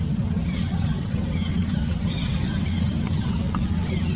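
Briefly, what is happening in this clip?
Dry leaf litter crackling and rustling as baby macaques crawl and shift over it.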